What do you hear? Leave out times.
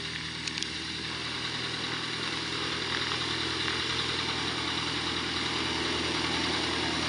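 Cessna 172's piston engine and propeller running at low, steady taxi power, growing gradually louder as the plane taxis closer.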